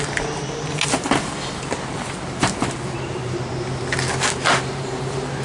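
Wooden beehive box being worked open by hand, its frames knocked and shifted: a few sharp clicks and scrapes, the loudest about half a second in and a small cluster near the end. A low steady hum runs underneath.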